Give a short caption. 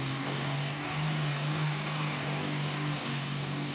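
Diesel pulling tractor engine running flat out under heavy load as it drags a weight-transfer sled.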